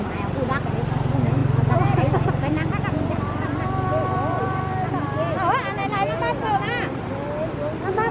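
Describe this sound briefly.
Several women's voices talking and calling out together.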